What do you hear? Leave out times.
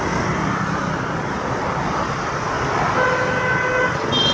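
Busy city street traffic heard while riding through it: a steady rumble of engines and road noise.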